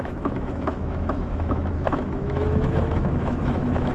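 Steady low rumble of a vehicle in motion, heard from inside the cab, with scattered light clicks and rattles.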